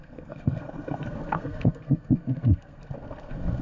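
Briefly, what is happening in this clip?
Underwater sound picked up by a diver's camera while swimming over rocks.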